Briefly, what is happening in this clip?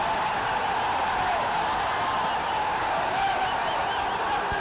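Steady murmur of a large crowd, many voices blurred together.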